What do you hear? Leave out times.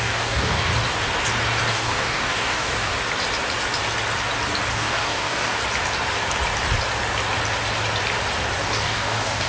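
Steady rain, a dense even hiss.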